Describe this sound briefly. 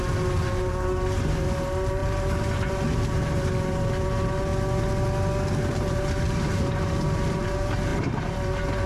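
CAT 259D3 compact track loader running an FAE forestry mulcher: a loud, steady whine from the spinning mulcher over the diesel's running.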